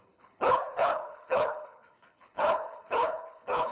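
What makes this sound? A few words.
dog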